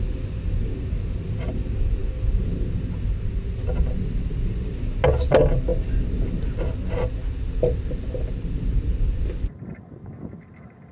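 Wooden blocks knocking and clattering as they are handled and set on a workbench, loudest twice just before and around five and a half seconds in, over a steady low rumble that cuts off abruptly near the end.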